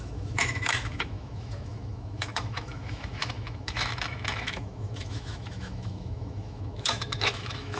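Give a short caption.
Metal tools being rummaged through and handled: scattered clinks, clatters and knocks of tools in a steel tool-chest drawer and of an angle grinder being handled.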